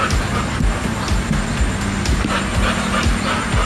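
Siberian husky moving about on a tiled floor, with faint scuffling and a sharp knock just under a second in, then a smaller knock about two and a half seconds in.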